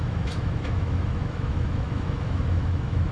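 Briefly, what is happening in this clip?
Steady low background rumble.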